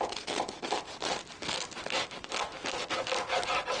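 A knife sawing back and forth through the hard, crispy toasted crust of a pressed Cuban sandwich on a wooden cutting board. It makes rasping strokes about three a second, and the loudest one comes near the end.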